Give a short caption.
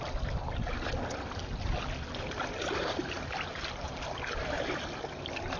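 Kayaks being paddled on calm water: paddle blades dipping and splashing and water washing along the hull in irregular strokes, over a low rumble of wind on the microphone.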